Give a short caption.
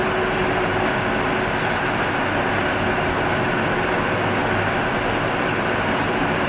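Steady background noise.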